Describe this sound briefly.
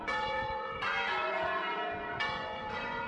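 Several church bells of a belfry pealing together, struck in quick succession at different pitches, each strike ringing on under the next.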